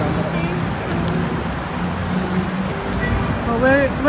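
City street ambience: a steady low rumble of traffic with a steady engine hum, faint distant voices, and a voice starting near the end.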